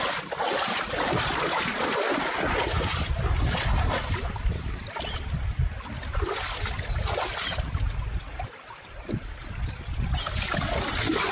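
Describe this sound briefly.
River water splashing and sloshing as a person lies in it and wades through the shallows, over the steady run of the flowing stream.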